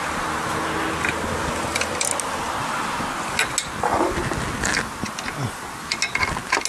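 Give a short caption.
Ratchet wrench clicking in short, irregular runs as the cylinder head bolts of a small overhead-valve engine are run down and snugged by hand in a crisscross sequence.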